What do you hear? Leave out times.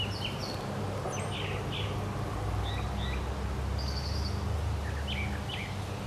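Small birds chirping in short, scattered calls over a steady low background rumble.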